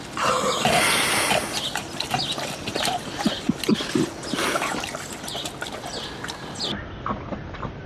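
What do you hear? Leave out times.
Two golden retrievers licking and chewing shaved ice on a glass tabletop: a run of irregular wet licks and small ice crunches.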